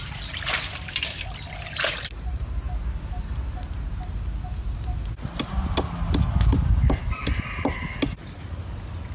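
A string of short outdoor cooking sounds: water splashing and dripping as shrimp are rinsed in a bamboo basket, a fowl calling with a row of short even notes, then a few knocks of a wooden pestle in a clay mortar.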